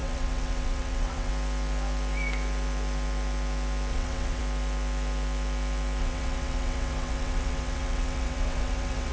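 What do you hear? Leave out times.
Steady electrical mains hum on the recording: a low, unchanging buzz with its overtones, and nothing else of note.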